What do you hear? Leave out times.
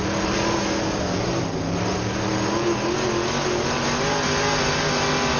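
A B-Mod dirt track race car's V8 engine at racing speed, heard from inside the cockpit. Its pitch repeatedly climbs and dips as the throttle goes on and off.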